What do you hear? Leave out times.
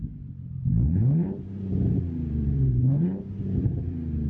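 2002 Nissan Maxima's 3.5-litre V6 through a 3-inch aftermarket exhaust, revved again and again in short rises and falls while the car stands still.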